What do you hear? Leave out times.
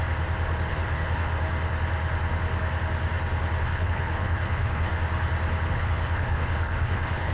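A steady low hum with an even hiss over it, unchanging in level and pitch, with a faint steady higher tone.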